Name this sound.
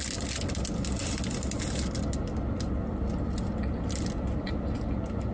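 plastic bag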